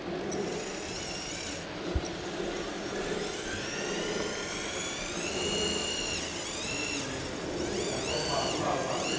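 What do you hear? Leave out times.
Small electric motors and gearboxes of radio-controlled model trucks and construction machines whining, the pitch rising and falling as the models speed up and slow down.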